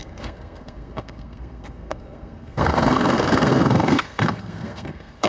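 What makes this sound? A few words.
skateboard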